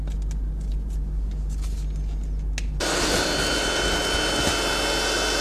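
A few light plastic clicks from handling the vacuum and its attachments, then the Oxtra Cordless Vacuum Pro's motor switches on about two and a half seconds in. It runs on the blower side through a nozzle attachment with a steady whine and rush of air.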